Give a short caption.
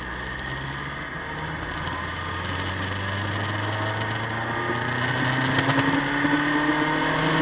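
Motorcycle engine accelerating out of a bend, its pitch rising steadily.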